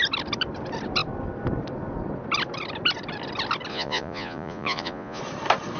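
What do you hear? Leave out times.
Generac 25 kW standby generator being dragged across grass on PVC pipe rollers by a winch. Irregular clicks, squeaks and knocks from the rollers and the generator's base, over a steady hum.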